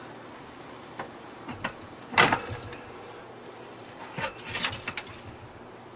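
Metal clinks and knocks from the wire cooking racks of a Masterbuilt electric smoker as ribs are laid on them: a few light clicks, one louder clank about two seconds in, then a cluster of light clinks around five seconds.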